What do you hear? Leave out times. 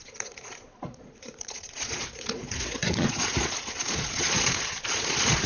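Thin clear plastic packaging bag crinkling and rustling as it is slit with a utility knife and pulled open by hand.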